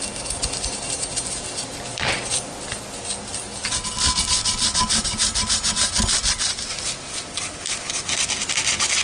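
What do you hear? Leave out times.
A small bristle brush stroking and dabbing oil onto the bare steel of a Mosin–Nagant bayonet.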